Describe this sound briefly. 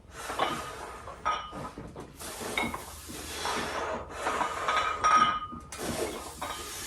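A person breathing hard in long, hushy breaths through a set of barbell skull crushers, with light metallic clinks from the iron plates on the bar.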